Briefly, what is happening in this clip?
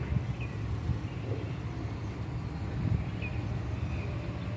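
Outdoor ambience: a steady low rumble, with a few faint, short high chirps scattered through it.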